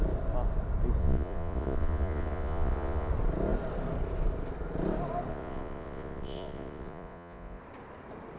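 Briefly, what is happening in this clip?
KTM Duke 200's single-cylinder engine running as the bike is ridden through traffic, its pitch rising and falling with the throttle under a heavy low rumble of wind on the helmet microphone.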